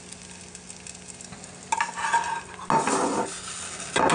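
Metal slotted spatula scraping and knocking against a hot stainless frying pan while lifting out a sea bass fillet, with short bursts of sizzling. Quiet for the first two seconds, then a scrape, a sharp knock about three seconds in, and another loud scrape near the end.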